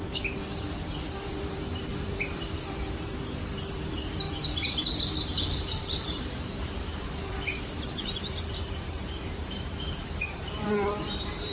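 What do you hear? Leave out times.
Forest ambience.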